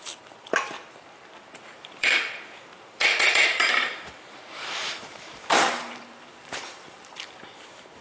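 Metal utensils clinking and knocking against a stainless steel mixing bowl of salad: single clinks, a quick run of clinks about three seconds in, and a louder knock with a short ring about five and a half seconds in.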